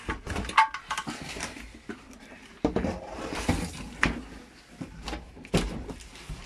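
Cardboard and plastic packaging rustling, with irregular knocks and clicks, as a small Honda GX100 engine is lifted out of its shipping box and set down on a cardboard sheet. The sharpest knock comes about half a second in.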